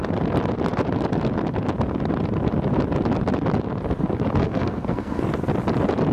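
Wind buffeting the microphone of a camera held toward the side of a moving car, over road noise: a steady, rough rush full of small crackling pops.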